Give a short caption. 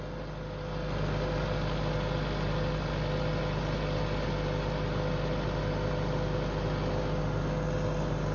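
Massey Ferguson 385 4x4 tractor's diesel engine running steadily under load while it drives a rotavator through the soil.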